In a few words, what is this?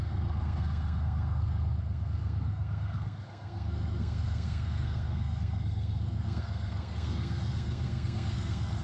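diesel locomotive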